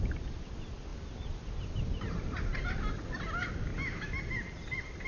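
Birds calling: a run of short, repeated arched notes, about three a second, starting about two seconds in, over a low rush of wind and water.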